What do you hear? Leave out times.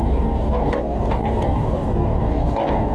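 Fishing charter boat's engine running steadily, a loud low hum, with a few light clicks over it.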